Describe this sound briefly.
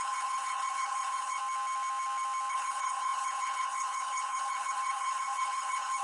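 Emergency Alert System tornado warning.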